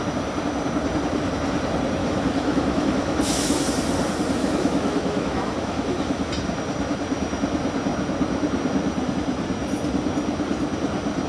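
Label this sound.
light rail train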